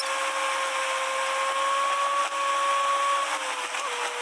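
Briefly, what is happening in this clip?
Steady mechanical whine heard inside a moving car, holding a near-constant pitch that wavers slightly.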